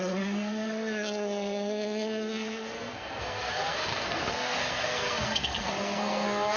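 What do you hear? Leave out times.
WRC Rally1 cars' turbocharged 1.6-litre four-cylinder engines at full throttle on a gravel stage. The revs climb and drop again and again through gear changes and passes, with a little whistling sound.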